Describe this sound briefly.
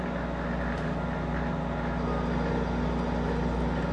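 Monarch 10EE toolroom lathe running with a steady hum while taking a single-point threading pass on a 7/8-20 thread.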